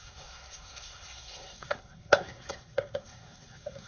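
Water poured from a metal jug into the open end of a steel pipe, with a run of sharp metal clinks and knocks of the jug against the pipe between about two and three seconds in, the loudest a little past two seconds.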